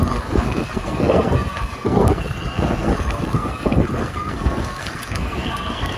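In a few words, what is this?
wind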